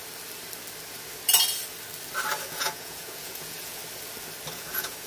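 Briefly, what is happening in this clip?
A few sharp clinks of metal kitchenware against a pan or dish.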